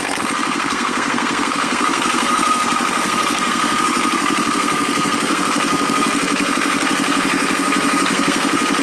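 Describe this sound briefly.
Small engine-driven generator running steadily with a fast, even pulse.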